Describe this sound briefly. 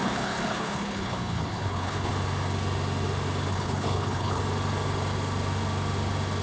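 2011 Subaru WRX's turbocharged flat-four engine running as the car drives at moderate speed.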